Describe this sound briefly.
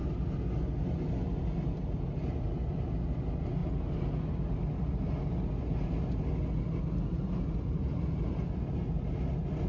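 Steady road noise inside a car cruising at highway speed: a low rumble of tyres, wind and engine.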